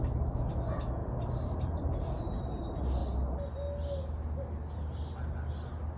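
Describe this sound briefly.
Several songbirds chirping.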